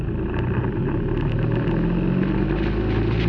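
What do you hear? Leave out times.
Motorcycle engine pulling hard through the gears.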